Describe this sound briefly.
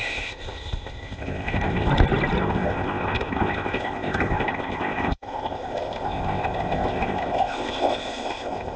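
Underwater sound picked up by a GoPro in its waterproof housing on a scuba dive: a muffled, steady rush of water with bubbling, swelling louder at times.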